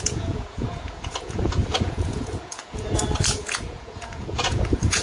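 Plastic pry tool clicking and scraping against a smartphone's glued-in battery and plastic frame while prying the battery out against its adhesive. A handful of sharp clicks with rubbing in between, the two loudest about three and a half and five seconds in.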